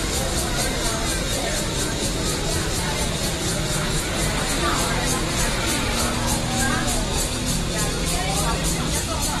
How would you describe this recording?
In the next coffee shop, Traffic Sound, Sitting below the track, MRT train passes, Cicadas sound, Sony PCM D50+ Soundman OKM II